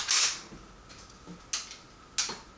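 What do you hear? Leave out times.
A run of about a dozen sharp clacks and clicks from guns being handled, irregularly spaced.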